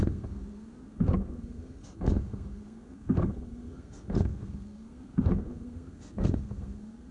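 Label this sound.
windshield wiper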